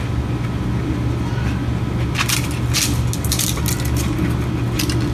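Dog moving about on a leash while searching on a wooden deck: a quick run of short, sharp clicks and clinks in the middle, over a steady low hum.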